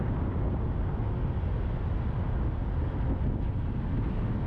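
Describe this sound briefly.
Steady wind buffeting the microphone while riding along a main road, with traffic and road noise underneath.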